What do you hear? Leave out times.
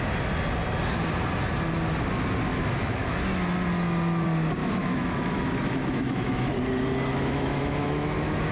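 Turbocharged Subaru GC8 Impreza rally car's flat-four engine under hard driving, its pitch climbing and dropping back over and over with throttle and gear changes, over steady road and wind noise.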